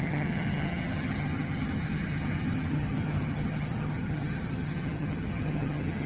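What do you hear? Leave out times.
Yanmar YH850 combine harvester running steadily under load while cutting rice.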